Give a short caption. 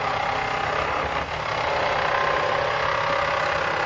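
An engine running steadily at idle, an even low rumble.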